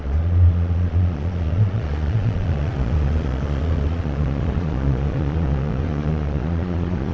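Low, steady rumble of a subway train with a hum in it. It swells about half a second in and then holds steady.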